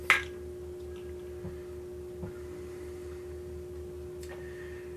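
A sharp click shortly after the start, then a few faint ticks, as hands lead thread through the upper guides of a vintage Singer treadle sewing machine, over a steady hum.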